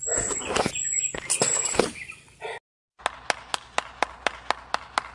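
One person clapping hands steadily, sharp evenly spaced claps about five a second, starting just after a brief drop-out about halfway through. Before it there is a stretch of rustling, noisy sound with a few short high tones.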